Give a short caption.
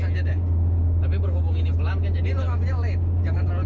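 Honda Brio heard from inside its cabin while being driven at speed on a circuit.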